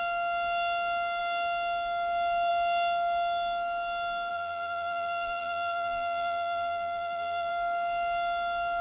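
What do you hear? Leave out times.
Outdoor tornado warning siren sounding one steady, unwavering tone whose loudness swells and fades slowly.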